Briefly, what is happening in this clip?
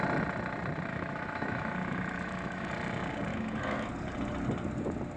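John Deere tracked excavator's diesel engine running.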